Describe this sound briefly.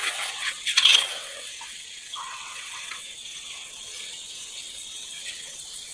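Insects chirping faintly and steadily in a high, evenly pulsing tone over a quiet outdoor hiss.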